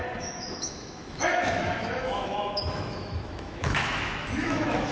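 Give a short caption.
Live basketball game sound in a gym: the ball bouncing on the hardwood floor, sneakers squeaking in short high chirps, and players calling out, all echoing in the hall.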